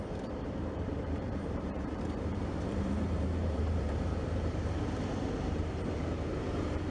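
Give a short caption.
Diesel-hauled freight train running past.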